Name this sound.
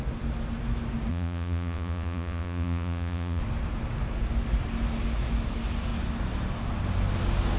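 freight train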